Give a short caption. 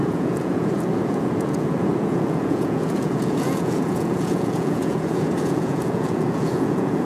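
Steady airliner cabin noise.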